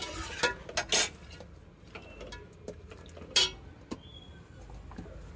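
A metal spoon knocks and scrapes against a cooking pot as chicken is stirred and fried with ginger-garlic paste: a handful of sharp clinks at irregular moments over a low steady hiss.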